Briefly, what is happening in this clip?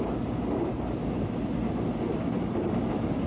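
Seoul Subway Line 1 electric express train running at speed, heard from on board: a steady rumble of wheels on rail with repeated clicks over the rail joints.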